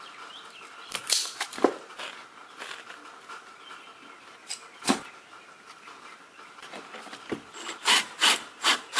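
A ring terminal being crimped onto a wire and fastened to a ground bolt. A few scattered sharp clicks come first, then a quick run of rasping strokes, about three a second, near the end as the terminal goes onto the bolt.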